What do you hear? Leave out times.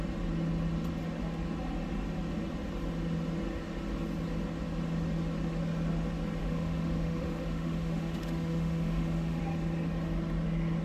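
Steady low hum and rumble of machinery on a ferry's enclosed car deck.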